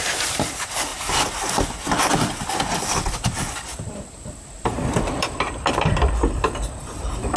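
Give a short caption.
Small handling sounds inside a camper van: scattered clicks, taps and rubbing.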